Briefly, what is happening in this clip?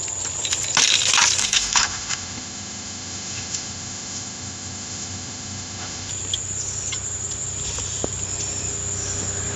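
Dry reed stalks snapping and rustling as someone moves through a dense reed bed.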